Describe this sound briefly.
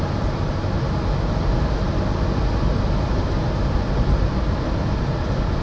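Steady low rumble of a moving car heard inside its cabin: tyre and engine noise at a constant cruising speed.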